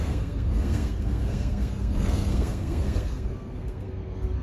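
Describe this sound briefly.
Alexander Dennis Enviro300 single-deck bus under way, its engine drone and road rumble heard inside the saloon. The noise is steady and low.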